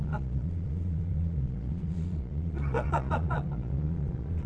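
A steady low hum, with a person's voice heard briefly about three seconds in.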